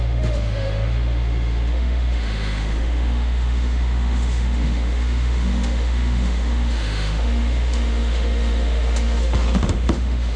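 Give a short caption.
Bobcat mini track loader's diesel engine running steadily under work as it carries and dumps dirt, with a steady whine over the low engine drone.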